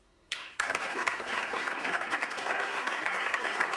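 Audience applause that breaks out suddenly about half a second in and then continues loud and steady.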